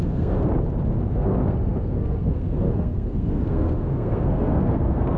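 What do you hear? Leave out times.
Loud wind buffeting on a helmet-mounted camera's microphone as a mountain bike descends a dirt trail at speed, mixed with knocks and rattles from the bike over rough ground.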